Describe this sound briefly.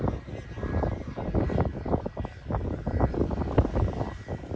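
Turbine engine of a BDX Aero Sport model jet whining as it flies.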